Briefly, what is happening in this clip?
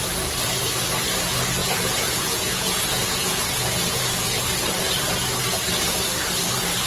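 Bathtub filling with water: a steady, unbroken rush of running water into the tub.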